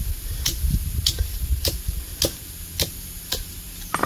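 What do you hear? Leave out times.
A hammer striking fresh green walnuts in their husks on a stone slab.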